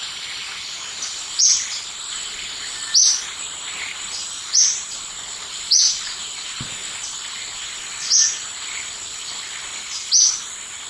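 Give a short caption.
Outdoor natural ambience: a steady high insect drone.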